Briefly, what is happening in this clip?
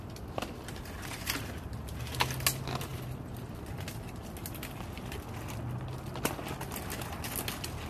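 Dry branches and twigs cracking and snapping under a person climbing through a tree, in irregular sharp snaps with rustling between them.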